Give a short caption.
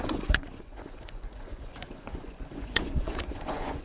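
Mountain bike descending a dirt trail: rumble of tyres over the ground and rattle of the bike, with several sharp knocks from bumps and wind on the microphone.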